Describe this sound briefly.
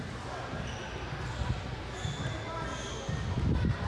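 Basketball bouncing on an indoor court and players running during a game, with voices in the background.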